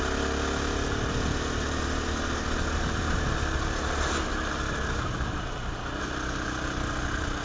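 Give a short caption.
KTM Freeride 350 single-cylinder four-stroke trail bike engine running on the move, its revs rising and falling with the throttle.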